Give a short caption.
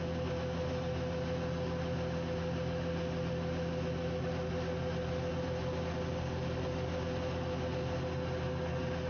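Steady hum of running ship's deck machinery: a constant mid-pitched tone over a low drone, with no change in pitch or loudness.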